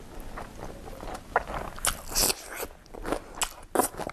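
A person chewing and crunching food in her mouth, with a run of sharp, crisp crunches about two seconds in and another near the end.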